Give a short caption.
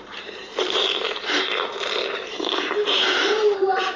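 Several women's voices talking, played back from a video clip, with light laughter.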